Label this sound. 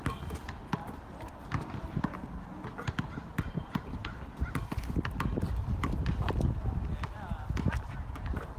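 basketball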